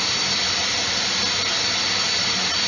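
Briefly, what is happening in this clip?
Vacuum cleaner running steadily, a rushing hiss with a steady high whine, as its hose sucks along the walls.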